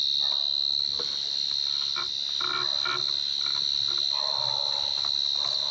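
A chorus of crickets at night: a steady, high-pitched trill that does not let up. A few short, lower sounds break in around the middle and again near the end.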